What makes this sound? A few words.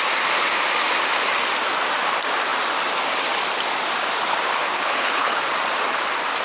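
running water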